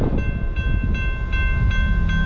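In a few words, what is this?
train horn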